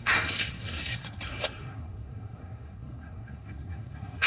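A retractable steel tape measure reeling its blade back into the case with a quick rattle, amid a few clicks of handling. A second short, loud noise comes near the end.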